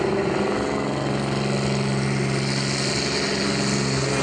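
Pulling truck's 18-litre, 1000-horsepower diesel engine running hard under full load. Its note drops lower about half a second in, and a high hiss comes in about two and a half seconds in.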